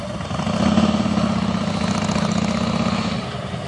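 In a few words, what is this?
motorcycle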